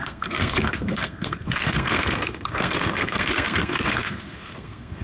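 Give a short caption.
A paper takeout bag rustling and crinkling as a hand opens it and reaches inside.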